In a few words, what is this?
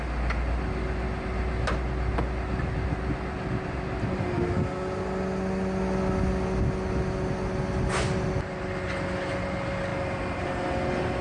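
bucket truck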